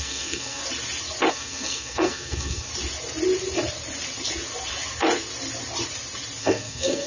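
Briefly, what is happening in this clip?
Chicken pieces and spices frying with a faint steady sizzle in an aluminium kadai while being stirred, the spatula knocking and scraping against the pan in short irregular clicks.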